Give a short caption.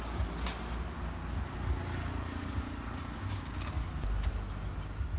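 Steady rumble of road traffic passing a roadside stall, with a few sharp, light clinks of metal kitchenware: a ladle and hopper pan.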